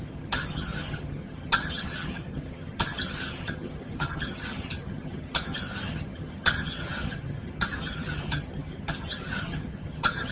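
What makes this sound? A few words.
knife sharpener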